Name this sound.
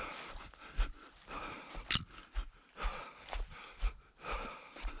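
footsteps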